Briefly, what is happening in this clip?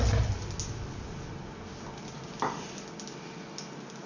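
Kitchen handling sounds of frozen fish fingers being taken from a cardboard box and laid in a frying pan: a single knock.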